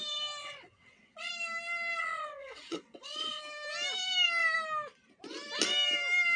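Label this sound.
cat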